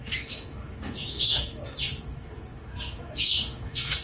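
Newborn Siberian husky puppy squeaking while handled: four or five short, high squeaks, each falling in pitch, about one a second.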